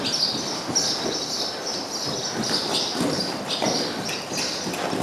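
Small birds chirping steadily, with the soft, muffled hoofbeats of a pony trotting on a sand arena surface.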